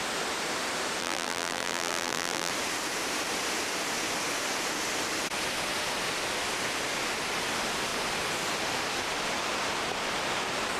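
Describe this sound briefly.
Mountain stream cascading over boulders: a loud, steady rush of falling water, its tone shifting slightly a few times.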